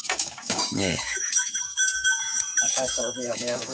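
Goats in a pen bleating briefly, amid their shuffling about.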